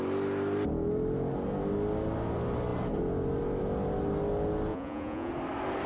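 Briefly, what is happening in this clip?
A 2021 Shelby GT500's supercharged 5.2-litre V8 accelerating hard, its pitch climbing again and again and dropping back at each quick upshift.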